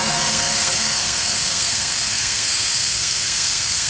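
Steady static hiss, like a detuned TV or VHS tape playing noise, brightest in the high end and holding at an even level.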